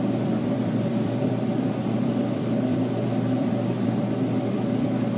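Steady low hum with a faint hiss, unchanging throughout: room tone.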